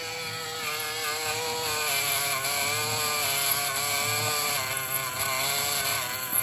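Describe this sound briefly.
A small geared motor mechanism whirring steadily, with a whine whose pitch sags slowly and wavers a little.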